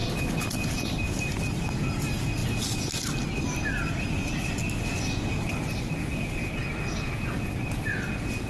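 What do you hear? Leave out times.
Outdoor ambience.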